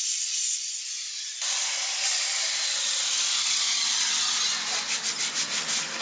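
Angle grinder with a grinding disc working along a steel butt weld, a high hissing grind that stops abruptly about one and a half seconds in: the weld root being ground out from the back side before the back weld. Then steady background noise, with a quick run of light scraping strokes near the end.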